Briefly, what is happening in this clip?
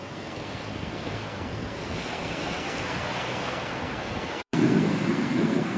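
Beach ambience: surf and wind buffeting the microphone.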